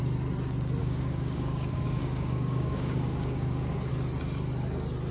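Wild honeybee colony buzzing in a steady low hum from its comb in a rock cavity.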